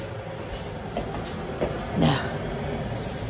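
Kettle heating up short of the boil, a steady rushing, rumbling noise: the water has not boiled yet.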